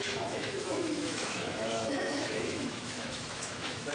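Soft, wavering voice sounds with no clear words, quieter than the talk around them.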